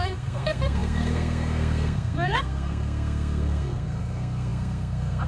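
A vehicle's engine running with a steady low drone as it drives off along the street.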